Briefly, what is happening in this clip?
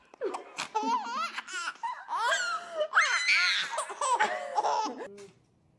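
A baby laughing hard in repeated high, quivering peals.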